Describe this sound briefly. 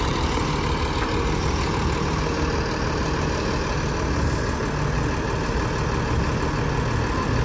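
Engine of a 2017 Crane Carrier LET2 rear-loader garbage truck idling with a steady low hum.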